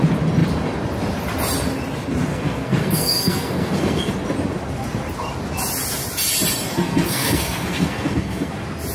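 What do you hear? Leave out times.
A train rolling past on the rails with a steady low rumble, and high wheel squeals that flare up several times.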